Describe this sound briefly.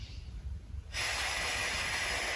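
A person breathing deeply: a soft inhale.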